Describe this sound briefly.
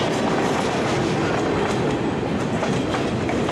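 Freight cars of a Canadian National mixed freight train rolling past close by: a loud, steady rolling noise of steel wheels on the rails with the clanking of the cars.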